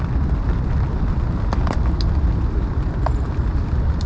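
Heavy rain on a bivvy's fabric canopy: a steady hiss with a handful of separate, sharp drop taps.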